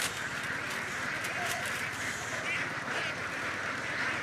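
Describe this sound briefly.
A large flock of domestic ducks quacking all at once, a dense, steady din of overlapping calls.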